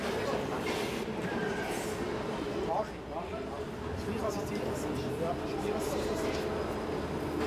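Underground airport shuttle train running: a steady low rumble with a humming tone, with people talking over it.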